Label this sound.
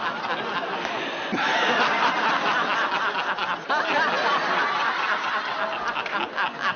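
laughter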